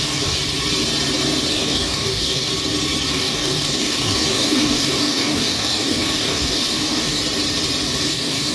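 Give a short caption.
Petrol-engined walk-behind concrete floor saw running steadily, its blade cutting into a concrete floor slab, engine hum under a loud, even grinding hiss.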